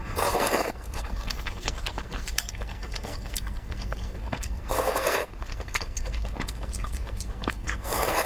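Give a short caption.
Close-miked eating of noodles in broth: continuous chewing and wet mouth clicks, with about four loud noodle slurps spread through, over a steady low hum.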